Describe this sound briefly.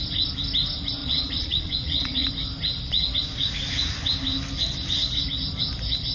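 Night-time chorus of crickets and other insects: a rapid pulsed trilling that runs on without a break.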